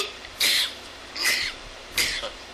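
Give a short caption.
A man's coughing fit.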